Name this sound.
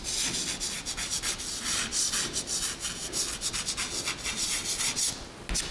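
chalk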